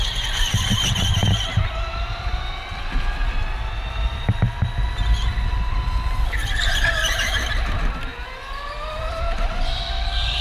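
Electric go-kart at racing speed: the motor whines, its pitch rising and falling as the kart speeds up and slows. Tires squeal through the corners, near the start, past the middle and near the end, with a few knocks from the chassis about a half and four and a half seconds in.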